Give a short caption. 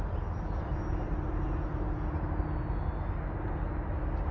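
Steady low rumble of wind on the microphone, over the faint high whine of a small electric RC plane's motor and propeller flying overhead.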